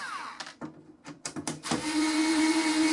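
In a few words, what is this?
electric screwdriver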